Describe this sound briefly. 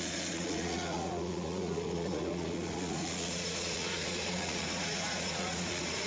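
Single-engine propeller plane's piston engine running steadily on the ground, a constant drone. Snatches of voices come over it.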